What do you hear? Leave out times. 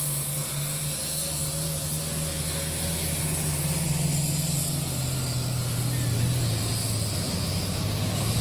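International 666 pulling tractor's engine at full power, loud, under heavy load while dragging a weight-transfer sled.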